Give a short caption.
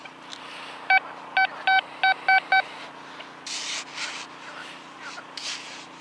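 Quest Q20 metal detector giving a quick run of six short beeps at one pitch as its coil passes back over a target. Around the beeps come short scrapes of sand being dug by hand.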